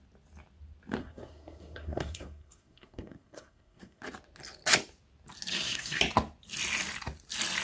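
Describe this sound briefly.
Wet squelching, dripping and small crackles as a little plastic bag of clear liquid and beads is cut open and emptied into a glass bowl of slime ingredients.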